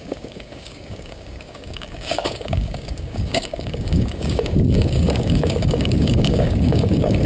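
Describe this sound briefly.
Running footsteps through dry fallen leaves, with thumping rumble and scattered crackles of leaves and twigs.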